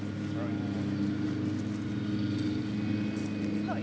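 A steady low hum with evenly spaced tones, like a motor running, under faint voices; a short laugh or word right at the start.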